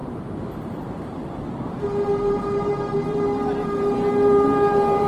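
Madrid Metro train rumbling, then sounding a steady, single-pitched warning signal from about one and a half seconds in, held for about four seconds.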